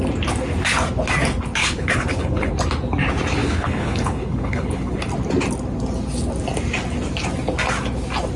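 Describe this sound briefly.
A person chewing food, with scattered small clicks and crunches, while plastic forks click and scrape against a foam takeout container.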